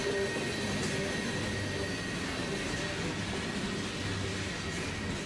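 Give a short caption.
Open-top hopper cars of a freight train rolling past on the rails: a steady rumble of wheels and rail joints, with a thin high wheel squeal ringing over it.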